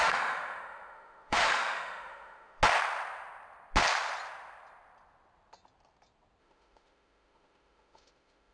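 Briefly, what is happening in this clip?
Six gunshots.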